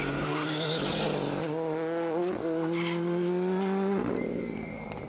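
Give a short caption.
Ford Fiesta rally car's engine revving hard under acceleration.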